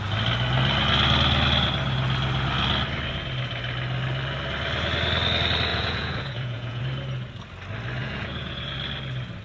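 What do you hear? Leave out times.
1996 Ford F-350's 7.3-litre Power Stroke turbo-diesel V8 crawling under load over rocks, its note swelling and easing again and again.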